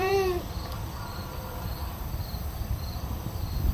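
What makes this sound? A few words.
insect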